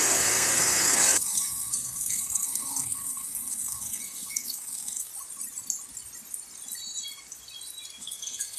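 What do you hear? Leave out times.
Heavy rain pouring down onto waterlogged ground, a loud dense hiss.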